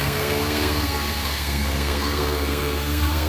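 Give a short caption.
ALZRC Fast Devil 420 electric RC helicopter running and hovering low, its main rotor spinning with a pitch that wavers slightly as the speed changes. A steady high whine runs over it.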